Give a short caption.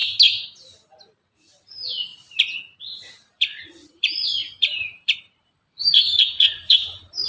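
Black-headed bulbul (cucak kuricang) singing in quick, closely packed bursts of sharp, high chirping notes.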